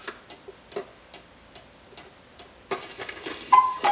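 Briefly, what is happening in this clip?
Vintage cuckoo clock ticking steadily.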